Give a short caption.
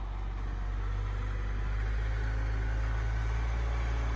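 A wheel loader's diesel engine working.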